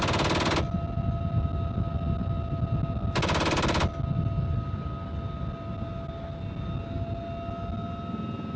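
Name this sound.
machine gun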